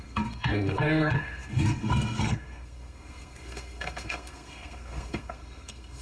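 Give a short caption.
Cast-iron waffle iron being handled during oiling.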